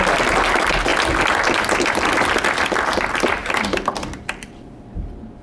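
Theatre audience applauding, dense clapping that dies away about four seconds in.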